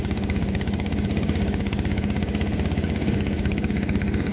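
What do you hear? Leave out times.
Engine-driven rice threshing machine running steadily at a constant speed while it threshes rice, threshed grain pouring out of its chute into a sack.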